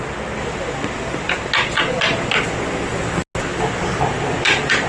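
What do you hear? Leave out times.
A small plastic toy figure tapping on a hard tabletop in short, light clicks.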